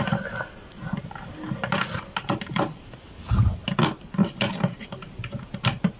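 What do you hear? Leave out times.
Plastic action figures being handled, with irregular light clicks and taps as they knock against a hard surface.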